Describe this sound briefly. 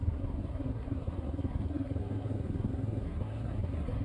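Suzuki DR650's single-cylinder four-stroke engine running steadily while riding, heard from on the bike, with a steady rushing noise over it.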